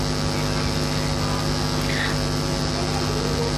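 Steady low electrical mains hum with a stack of evenly spaced overtones, unchanging throughout.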